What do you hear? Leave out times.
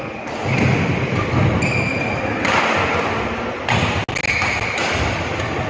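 Badminton play on an indoor court: several short high squeaks of court shoes on the mat and thudding footwork.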